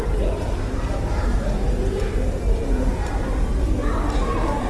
L'Hocaille, Ottignies-Louvain-la-Neuve, Belgique - Going to the swimming pool
A second group of children is arriving in the street and they walk to the swimming pool.